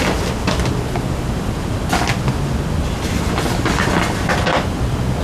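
Soft rustling of paper sheets being handled, coming as a handful of short scratchy rustles with brief quiet gaps between them.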